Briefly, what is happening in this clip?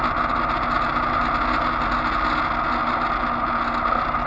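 Motorcycle cruising at a steady speed: the engine runs evenly under constant wind and road noise.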